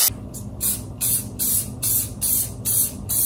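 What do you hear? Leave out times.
A sharp click.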